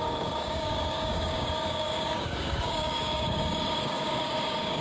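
Electric drive motors of a 12-volt ride-on toy car whining at a steady pitch as it drives, over the rumble of its plastic wheels on the ground. The whine drops out briefly about halfway through, then picks up again.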